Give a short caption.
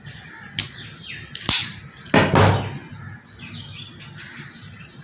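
Self-adjusting wire stripper squeezed on a thin copper wire.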